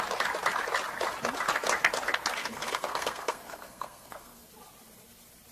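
Audience applauding with many separate claps, dying away about three and a half to four and a half seconds in.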